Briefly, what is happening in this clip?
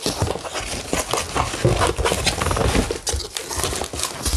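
A taped cardboard shipping box being opened by hand: packaging crinkling and rustling.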